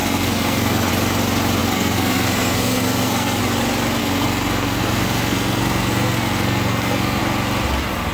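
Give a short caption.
Norwood LumberMate LM30 portable band sawmill running, its small gas engine driving the band blade as the saw head moves along a log through a cut.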